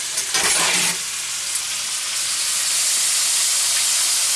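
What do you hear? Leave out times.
Frozen diced onions tipped into a stainless skillet of hot oil.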